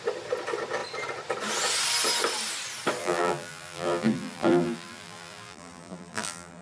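Wooden clatter and rubbing as a heavy glued-up block of beams is released from steel pipe clamps and slid and lifted off a wooden workbench, with a scraping rush about two seconds in and loud wooden knocks between four and five seconds. Near the end, two sharp shots from a pneumatic nailer.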